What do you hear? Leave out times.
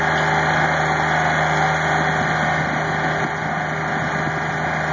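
On-board engine of a self-contained mobile conveyor running steadily with an even, unchanging hum as the remote-controlled conveyor moves itself.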